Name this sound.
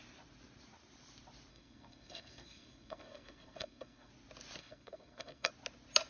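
handling noise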